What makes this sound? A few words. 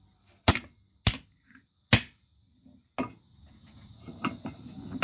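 hammer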